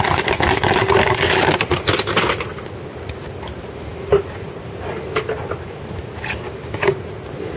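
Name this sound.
trading cards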